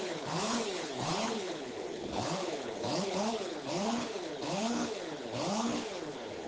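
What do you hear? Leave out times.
Freshly rebuilt Stihl MS 201 TC top-handle chainsaw's two-stroke engine being test-run.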